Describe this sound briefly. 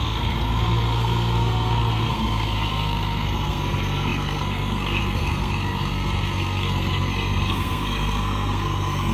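Kubota tractor's diesel engine running steadily as it pulls a rotavator through a flooded rice paddy.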